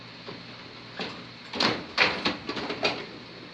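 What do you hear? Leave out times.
Carrom Super Stick dome hockey table in play: the plastic puck and rod-driven players clacking and the control rods sliding and spinning, in irregular sharp knocks that come in clusters.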